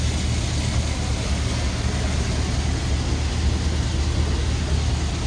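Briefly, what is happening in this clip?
Fishing boat's engine running steadily, a low, even rumble with a hiss of noise above it.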